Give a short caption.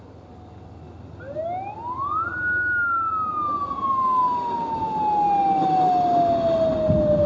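A single siren-like whine rises sharply.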